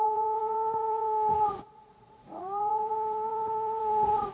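New Guinea singing dog howling twice: two long howls of about two seconds each, separated by a short pause. Each slides up in pitch at the start, holds a clear, steady pitch, and dips slightly at the end.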